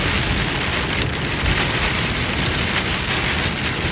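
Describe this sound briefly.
Heavy rain on a moving car's roof and windshield, heard from inside the cabin, with the noise of tyres on the flooded road. It is a steady, even hiss with no breaks.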